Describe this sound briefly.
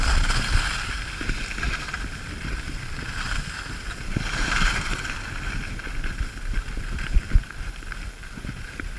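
Skis scraping and carving over packed piste snow.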